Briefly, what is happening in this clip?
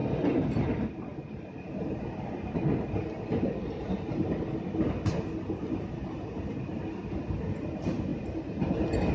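Electric commuter train (KRL) running along the line, heard from inside the carriage: a steady rumble of wheels on rail with scattered clicks over rail joints.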